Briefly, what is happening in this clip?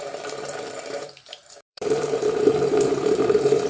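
Tap water running into a bathroom sink basin while a plastic tongue scraper is rinsed under the stream.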